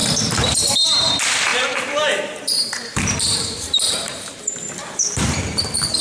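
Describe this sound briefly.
Live basketball game in a large gym: a basketball dribbled on a hardwood court amid many short thuds and knocks, with players' and spectators' voices calling out. Everything echoes in the hall.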